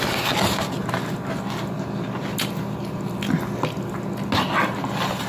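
Plastic knife cutting through pizza crust and scraping on the plate as a slice is lifted: faint scraping and crust crackle, with a few sharp little clicks scattered through.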